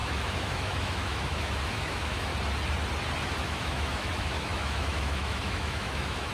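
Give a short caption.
Steady rain falling on leaves and surrounding surfaces, an even hiss, with a low uneven rumble underneath.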